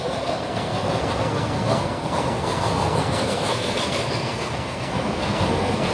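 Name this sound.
train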